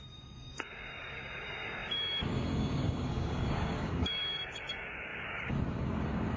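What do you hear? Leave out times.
Barrett 2050 HF transceiver's loudspeaker giving out receiver noise and static.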